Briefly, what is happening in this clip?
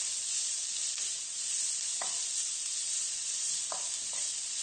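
Shredded carrots, onion and garlic sizzling in butter and oil in a non-stick wok as they are stirred with a wooden spatula.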